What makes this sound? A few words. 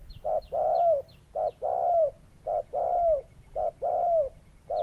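dove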